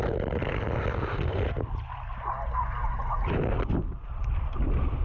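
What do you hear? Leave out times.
Underwater rush of water and bubbles heard through a GoPro's waterproof housing below a swimming pool's surface, as swimmers move and kick around it.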